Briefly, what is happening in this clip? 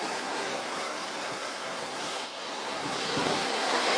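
Sea waves and wind rushing past a sailing trimaran, with wind buffeting the microphone.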